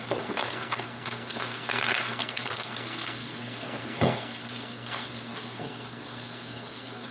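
Quick clicks and knocks of seasoning containers being handled and put away in a kitchen cabinet, with one louder knock about four seconds in. Under them runs the steady sizzle of pork chops frying in a pan.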